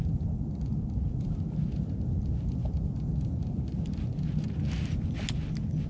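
Steady low wind rumble on the microphone over open ice, with faint scattered ticks and one sharp click about five and a half seconds in.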